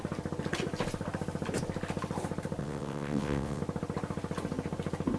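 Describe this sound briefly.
Boat engine running steadily, a constant drone, with scattered light clicks and taps over it.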